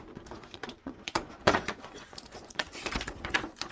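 Stiff clear plastic packaging crinkling and crackling irregularly as it is handled to free a figure, with the sharpest cracks a little under two seconds in.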